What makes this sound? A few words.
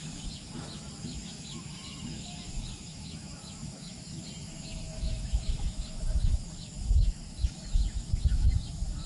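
rooster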